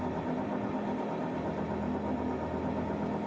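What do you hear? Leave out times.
Metal lathe running steadily while turning a taper on a metal bar between centres, a dense machine noise with a steady hum of tones from the gearing and spindle.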